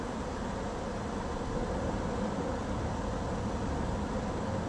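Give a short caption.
Steady road noise and engine hum of a car cruising at a constant speed.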